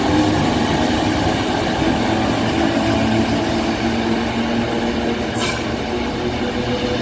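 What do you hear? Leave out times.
Ludmilla-type six-axle diesel locomotive running light past.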